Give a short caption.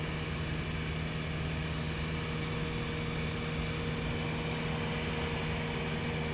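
Steady drone of a 1961 Piper PA-22 Colt's four-cylinder Lycoming engine and propeller in flight, heard from inside the cabin.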